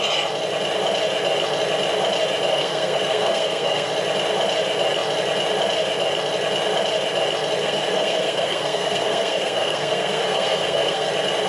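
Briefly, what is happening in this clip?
Simulated aircraft engine sound from a Robbe sound module played through a speaker inside an RC model Beaver's fuselage, running steadily.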